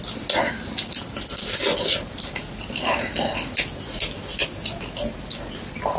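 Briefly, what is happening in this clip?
Close-miked eating sounds: a man biting meat off a chicken drumstick and chewing it with rice and curry, short scattered crackles and mouth clicks.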